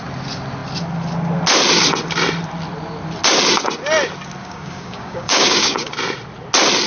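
Four rifle shots fired from the prone position, about two seconds apart. Each is followed about half a second later by a fainter clang as the bullet strikes a steel plate target downrange.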